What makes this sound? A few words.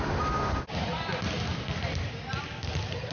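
traffic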